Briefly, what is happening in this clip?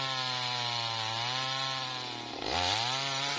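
Small two-stroke chainsaw running at high revs while cutting through a dead, dry teak log. The engine pitch holds steady for long stretches, and drops and recovers a few times.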